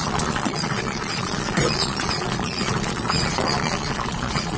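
Thick chicken curry boiling hard in an open pan: a steady crackle of bubbling and popping, with a ladle stirring through it. The curry is at a full boil but not yet fully cooked.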